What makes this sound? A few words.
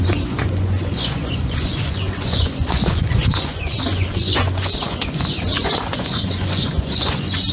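bird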